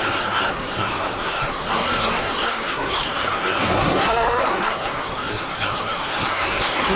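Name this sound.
gull flock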